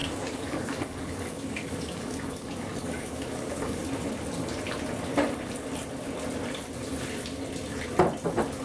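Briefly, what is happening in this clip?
Tap water running steadily into a basin as a plastic toy vehicle is rinsed under it, with a few short knocks of the plastic being handled.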